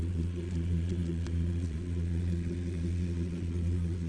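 A steady low rumble, with a few faint sharp crackles from a small wood fire at the start and about one and a half seconds in.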